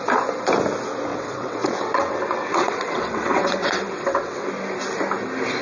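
A plastic push-walker toy clicking and rattling faintly as it rolls over carpet, with a few sharper knocks scattered through, the loudest about half a second in.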